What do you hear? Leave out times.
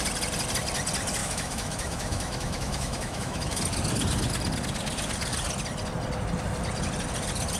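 Electric ornithopter in flight: its brushless motor and gear train whir steadily as the wings flap.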